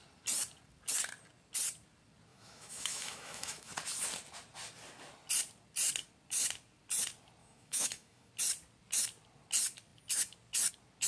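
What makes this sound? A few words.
spray paint can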